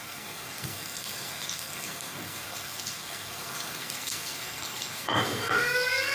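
Potato fingers deep-frying in hot oil in a wok: a steady sizzling hiss with light crackles. Near the end a sharp clank sounds twice, followed by a short ringing tone that rises slightly in pitch for about a second.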